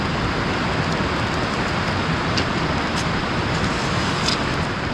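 Wood campfire crackling, with a few sharp pops scattered over a steady rushing noise.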